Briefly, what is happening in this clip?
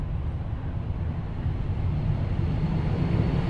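Steady low rumble of background noise, with no clear engine note or rhythm.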